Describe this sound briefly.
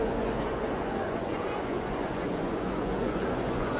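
Busy street ambience: vehicle engines and traffic running steadily, with people's voices in the background.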